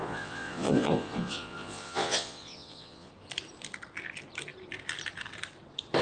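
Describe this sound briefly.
Food preparation by hand: an irregular run of taps, clicks and knocks of utensils and dishes.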